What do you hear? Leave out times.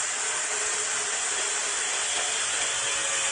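Handheld angle grinder running against a curved metal tube, a loud, continuous grinding hiss. The motor's pitch sags slightly now and then as the disc bites.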